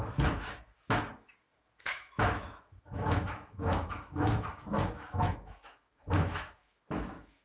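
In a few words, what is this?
scissors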